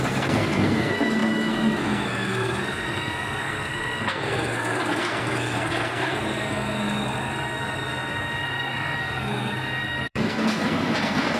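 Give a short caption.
Kobelco hydraulic excavator running under load, its engine drone overlaid by a steady high whine that wavers slightly in pitch, while its bucket breaks concrete from a building and rubble cracks and falls.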